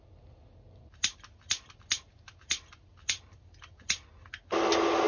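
A handheld tool clicks sharply about seven times at uneven gaps. Near the end it starts running with a loud, steady hiss and hum.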